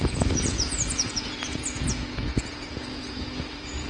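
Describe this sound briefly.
Wind buffeting the microphone outdoors, a gusty low rumble over a faint steady hum.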